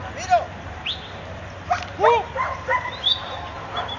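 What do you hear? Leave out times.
German Shepherd Dogs yipping and whining.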